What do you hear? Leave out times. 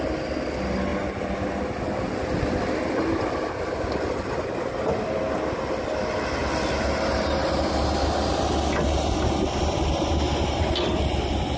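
Caterpillar 312B excavator's diesel engine running under load as it digs and swings soil into a dump truck, with a few sharp knocks spread through.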